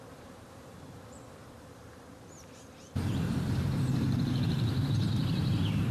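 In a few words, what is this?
honey bees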